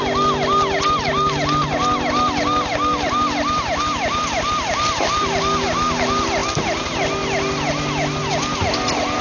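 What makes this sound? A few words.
siren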